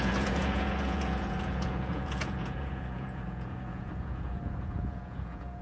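Kioti CK2610 compact tractor's three-cylinder diesel engine running as the tractor drives past and away, fading steadily, with a few sharp clicks along the way.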